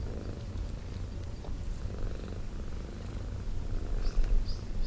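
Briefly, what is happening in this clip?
Kitten purring steadily while it is being stroked.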